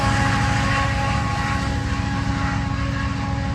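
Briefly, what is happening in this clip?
BNSF diesel-electric locomotive at the rear of a coal train moving away: a steady engine drone with a constant whine that slowly fades as it recedes.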